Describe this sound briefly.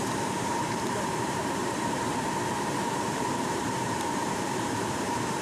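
Steady cabin noise inside a Boeing 737-800 on the approach: an even rumble of airflow and the CFM56-7B engines.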